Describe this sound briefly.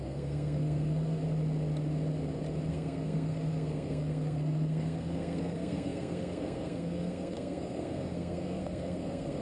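Jeep TJ trail rig's engine running as it drives slowly down a dirt trail, a steady drone that swells and eases with the throttle over low tyre and drivetrain rumble.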